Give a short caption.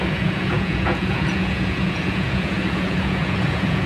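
Kobelco long-reach excavator's diesel engine running steadily under load as the arm swings and digs, a constant low drone.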